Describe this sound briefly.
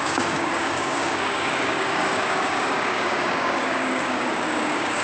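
Outdoor background: insects trilling in a high thin tone that stops and starts, over a dull hum of distant traffic.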